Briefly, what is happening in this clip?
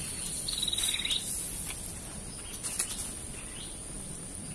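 Outdoor ambience: a steady high-pitched insect drone.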